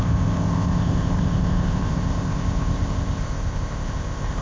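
BMW R1200GS liquid-cooled boxer twin running steadily under the rider, with wind and road noise over it; the engine note eases a little over the last second and a half.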